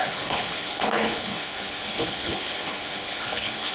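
Scissors cutting a cardboard egg box, with a sharp click about half a second in and a few faint snips and rustles after. A couple of brief voice sounds come near the start.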